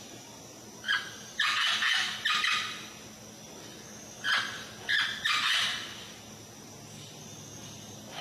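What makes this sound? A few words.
parrot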